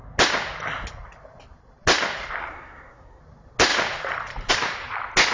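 .22 Long Rifle Desert Eagle pistol being fired, about ten shots. The first three come a couple of seconds apart, then the rest quicken into a rapid string of about six shots near the end.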